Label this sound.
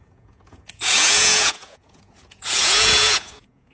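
cordless driver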